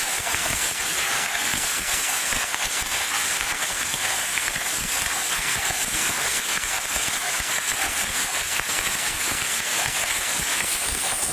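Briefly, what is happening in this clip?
Mechanical weaving looms running, a loud, continuous clatter of rapid clicks and rattles with no pause.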